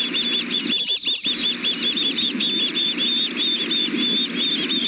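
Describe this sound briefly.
Juvenile ospreys food-begging.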